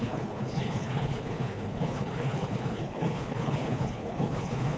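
JR East E233 series electric train passing through a station, its wheels thumping over rail joints in a steady repeating clickety-clack over a continuous running rumble.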